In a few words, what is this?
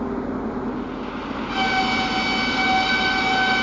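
locomotive horn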